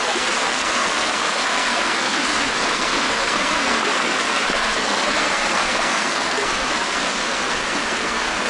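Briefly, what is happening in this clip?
Shallow rocky stream running steadily, water rushing and trickling over stones.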